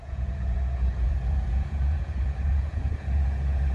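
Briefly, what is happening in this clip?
JR KiHa 110 series diesel railcar pulling out: two short hisses of air.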